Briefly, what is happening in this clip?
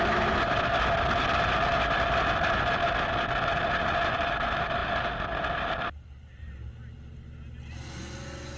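A donk drag car's engine at full throttle, heard from a camera mounted on the car's body.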